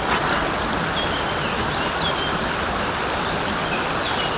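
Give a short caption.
Shallow river water running steadily.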